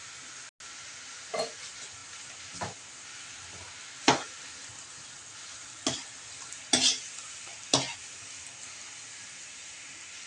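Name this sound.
stirring in wok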